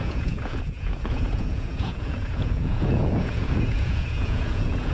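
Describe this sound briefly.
Wind rushing over the microphone of a mountain bike ridden at speed down a rough trail, with frequent short knocks and rattles from the bike.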